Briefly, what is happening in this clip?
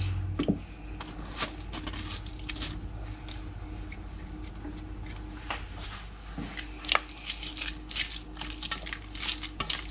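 Silicone spatula stirring and scraping thick tzatziki around a stainless steel bowl, with many quick irregular clicks and taps against the metal, over a steady low hum.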